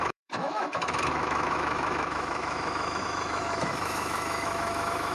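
An engine running steadily at idle, with a sudden short break about half a second in before it carries on at an even level.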